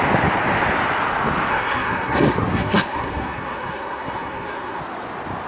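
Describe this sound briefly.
A car driving past.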